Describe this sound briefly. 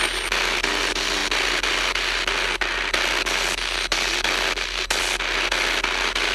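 Spirit box sweeping through radio stations: a steady hiss of static chopped by quick clicks and dropouts as it jumps from station to station, with brief snatches of radio voices.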